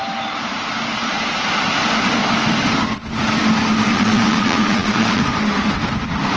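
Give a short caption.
JR West 205 series eight-car electric commuter train passing through a station at speed without stopping.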